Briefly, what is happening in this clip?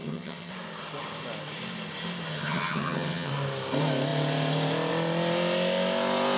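Rally car engine running hard under load.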